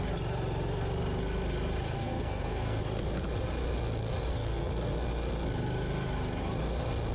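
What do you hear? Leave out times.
Honda CT125's 125 cc air-cooled single-cylinder four-stroke engine running steadily as the bike rides over a sandy dirt trail, with dense noise throughout.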